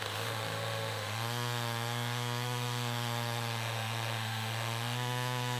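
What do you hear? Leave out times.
Two-stroke chainsaw cutting into the base of a dead chestnut tree.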